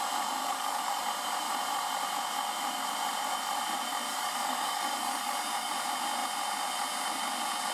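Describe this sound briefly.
CNC router spindle running steadily as it mills a Delrin plastic bar.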